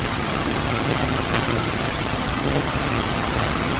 Soundscapes > Nature
Heavy Rain Downpour
Recorded during the rain of Cyclone Alfred, March 2025, Brisbane, Australia. Heavy rain with dripping onto outdoor brick surface and roof.